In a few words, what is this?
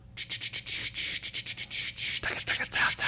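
laughter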